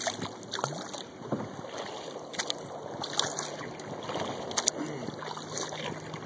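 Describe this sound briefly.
Water lapping and splashing lightly around a kayak, with irregular small drips and knocks against the hull.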